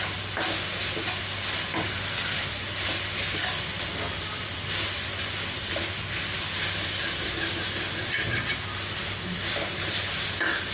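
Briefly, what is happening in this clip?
Gundruk curry frying in an aluminium kadai, stirred with a steel ladle: a steady sizzle with the ladle scraping and clinking against the pan again and again.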